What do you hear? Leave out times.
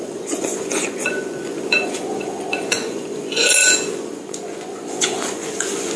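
A metal spoon and wooden chopsticks clicking against a ceramic soup bowl.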